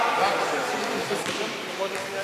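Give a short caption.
Futsal ball being kicked and bouncing on a sports hall floor.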